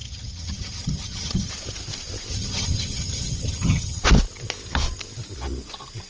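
A white-lipped peccary brushing and bumping against the camera, giving low rustling and a few dull thuds, with one sharp knock about four seconds in. A steady high-pitched tone runs underneath.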